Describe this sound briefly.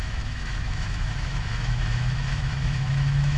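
Chevrolet Blazer driving on a wet road: steady engine and road rumble.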